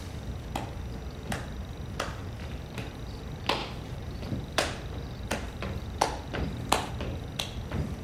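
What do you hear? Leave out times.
Footsteps on a stage floor.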